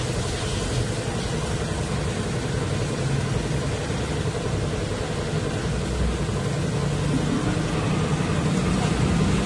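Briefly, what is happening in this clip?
Hose spraying water onto motorcycles: a steady hiss of spray over a constant machine hum.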